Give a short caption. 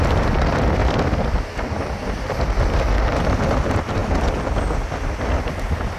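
Wind rushing over the microphone with road noise from a car driving along a highway, a steady loud rush with a heavy low rumble.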